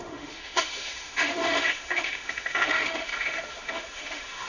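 Public restroom toilet flushing, water rushing through the bowl, with a sharp click about a second in.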